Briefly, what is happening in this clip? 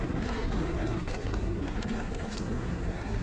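Mountain bike riding down a dirt trail, heard from an action camera on the rider or bike: wind rushing over the microphone, tyres rolling and the bike rattling, with a few sharp knocks from bumps.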